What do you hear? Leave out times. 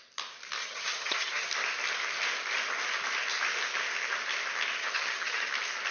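Audience applauding: a few scattered claps.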